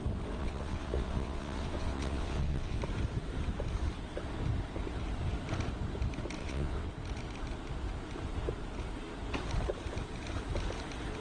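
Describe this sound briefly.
Wind buffeting an action camera's microphone on a moving bicycle: a loud, steady, rumbling rush of air.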